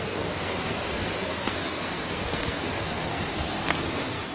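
Steady rush of a rocky mountain stream, with a thin high tone running faintly through it.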